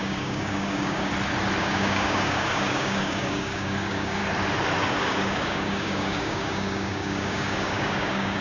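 Ocean surf washing on the beach, a steady hiss that swells and eases every few seconds, with a steady low hum underneath.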